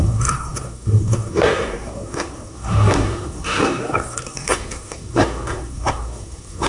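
Close-miked chewing of puri with dum aloo, the spicy potato curry: irregular mouth clicks and smacks, several a second, with a low thud of the jaw working.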